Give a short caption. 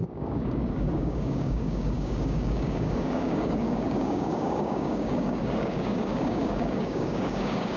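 Wingsuit freefall: loud, steady wind rushing over the camera microphone as the flyer glides at speed.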